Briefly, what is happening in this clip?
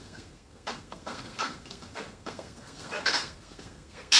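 Irregular scratches and rustles of a pencil drawing on paper, with some handling knocks.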